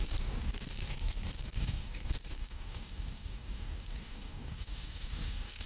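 Wind rumbling on an action camera's microphone and road noise from a road bike ridden at about 25 km/h, with scattered crackles and clicks. It cuts off suddenly near the end.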